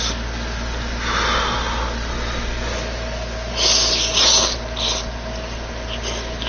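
A person slurping noodles from a bowl of jjamppong noodle soup: a few short, wet, hissy slurps, the loudest about four and a half seconds in, with a softer breath earlier, over a steady low hum.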